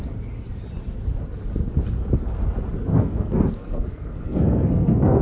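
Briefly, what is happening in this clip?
Steady low rumble of an electric unicycle ridden along a dirt forest trail.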